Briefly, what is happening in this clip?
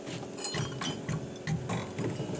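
Scattered clinks and knocks as a six-trumpet Roots Hexatone air horn assembly is handled and lifted into place under a bus, over a steady engine hum.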